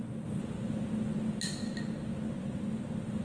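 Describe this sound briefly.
Steady low drone of a ship's machinery and ventilation.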